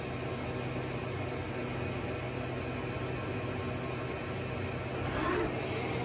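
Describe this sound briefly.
Okuma Genos L3000-E CNC lathe running a face-grooving cut with flood coolant spraying against the inside of its door window: a steady machine hum under a hiss of coolant.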